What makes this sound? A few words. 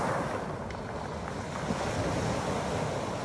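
sea waves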